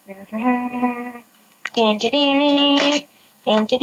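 A female voice humming two long, steady notes, the second higher and louder than the first.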